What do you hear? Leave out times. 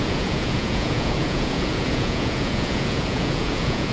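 Rushing water of a waterfall pouring over rock ledges into rapids: a steady, unchanging rush of noise.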